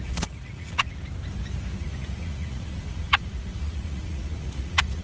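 Steady low background rumble, with four short, sharp high-pitched chirps spaced one to two seconds apart.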